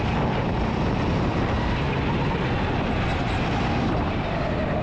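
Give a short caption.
Go-kart motor running at speed, heard close up from the kart itself, with its pitch rising and falling as the kart speeds up on the straights and slows into the corners.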